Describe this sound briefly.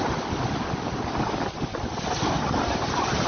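Ocean surf breaking and rushing up a pebble beach in a steady, uneven roar, with wind noise on the microphone.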